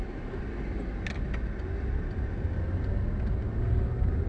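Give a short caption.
Steady low rumble of a car driving on a rough gravel road, heard from inside the cabin: tyre and road noise with the engine running.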